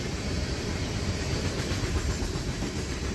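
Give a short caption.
Freight train cars rolling past close by, a steady loud rumble and clatter of steel wheels on the rails.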